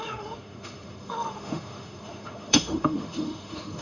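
Two short, high, wavering wordless vocal sounds in the first two seconds, then a sharp clink about three seconds in, louder than anything else.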